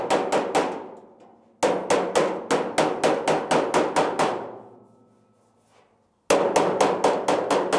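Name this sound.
hammer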